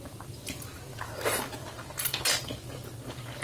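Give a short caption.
A person eating thin rice noodles from pork noodle soup up close: slurping the noodles and chewing, with many irregular wet smacks and clicks, some louder than others.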